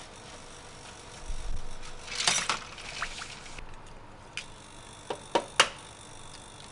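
Kitchen prep handling sounds. A dull thump about one and a half seconds in is followed by a short rush of water and ice shifting in a steel bowl. Later come a few sharp clicks as eggs are tapped and cracked against a stainless bowl.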